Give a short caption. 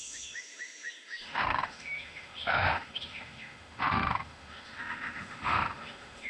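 Plains zebras barking.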